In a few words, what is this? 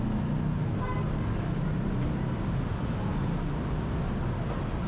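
traffic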